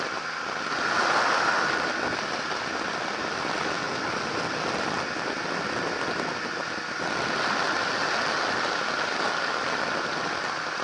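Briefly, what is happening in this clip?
Microlight trike's engine and propeller running steadily in flight, a constant droning tone under heavy wind rush on the microphone. The rush swells briefly a few times.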